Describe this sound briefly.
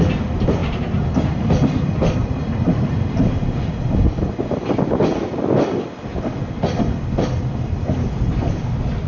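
Freight train hauled by an EF64 electric locomotive rolling through the station, its wagons' wheels clacking steadily over the rail joints beneath a continuous rumble.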